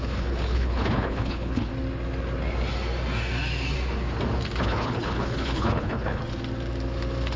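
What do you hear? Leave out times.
Excavator engine running steadily, heard from the operator's cab, while the bucket and hydraulic thumb grab and crush brush and logs, with repeated cracking and snapping of wood.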